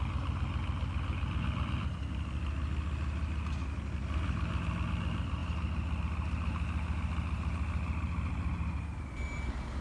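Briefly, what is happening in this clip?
A simulated truck engine sound from an RC model tow truck.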